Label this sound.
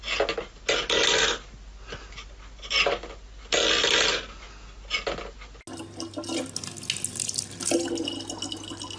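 metal bowl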